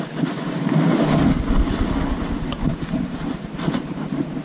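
Wind buffeting the microphone and rustling handling noise while a float rod is cast and held, with one sharp knock about three seconds in.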